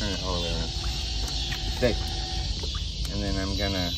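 Indistinct talking, with a steady hum lasting about two seconds in the middle.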